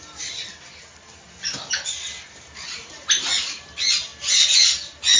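Caged parrots giving a run of short, harsh squawks, growing louder toward the end, with the two loudest near the end.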